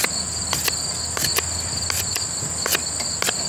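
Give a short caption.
Knife carving and notching a wooden stick on a log round.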